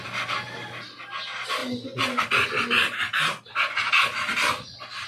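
American bully dog panting steadily with its mouth open and tongue out.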